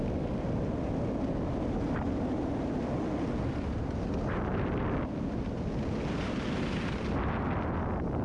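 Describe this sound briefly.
Wind buffeting the microphone during a fast downhill run on groomed snow, a steady low rumble.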